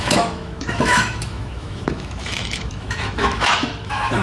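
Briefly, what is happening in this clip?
Metal tools and suspension parts clinking and clanking as they are handled, a dozen or so irregular knocks over a low steady hum.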